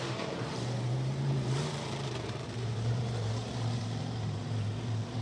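Monster truck engine running at fairly steady revs, rising briefly just after the start and again about two seconds in, as the truck drives over a row of crushed cars.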